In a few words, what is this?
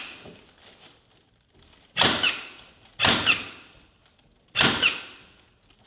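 staple gun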